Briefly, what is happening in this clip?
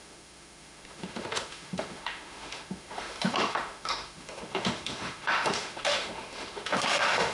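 Irregular clicks, knocks and rattles of the hard plastic chassis and parts of a Saeco espresso machine being handled and pried with a screwdriver during disassembly.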